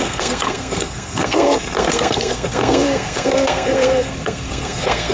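Wire cage traps clinking and rattling as a trap door is opened and the traps are handled. A dove coos a short run of low notes in the background from about one and a half to three and a half seconds in.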